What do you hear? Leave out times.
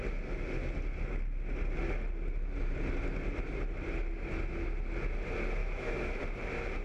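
Street stock race car's engine running hard at speed on a dirt oval, heard from inside the car, a loud steady drone with brief dips now and then.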